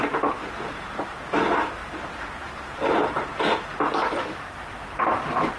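Steel hinge pieces and steel angle clinking and knocking together as they are handled and set down: several separate metal knocks, some with a short ring.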